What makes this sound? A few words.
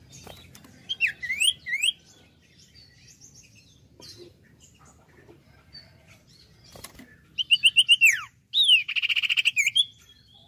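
songbird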